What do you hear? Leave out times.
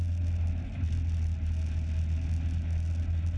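Motorcycle engine running at speed on a racetrack, with wind rushing over the onboard microphone. The engine note rises and falls a few times and the rumble stays loud and steady.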